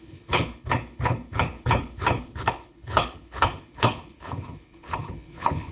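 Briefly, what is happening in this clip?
A knife chopping a white onion on a wooden cutting board.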